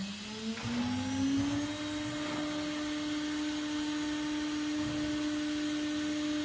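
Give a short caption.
CNC router spindle motor spinning up.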